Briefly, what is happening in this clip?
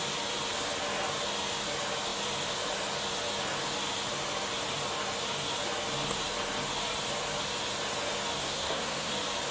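Vacuum cleaner running steadily, a constant rushing hiss over an even motor hum, its hose nozzle drawing air over a duck's feathers.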